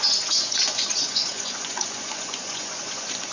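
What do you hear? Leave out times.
Sweet potato fries deep-frying in a small pot of oil.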